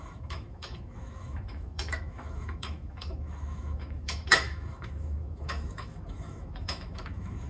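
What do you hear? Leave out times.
Irregular sharp clicks and ticks as a 7/16 fine-thread tap is turned by hand through a bench tapping guide into a cast hub, cutting dry.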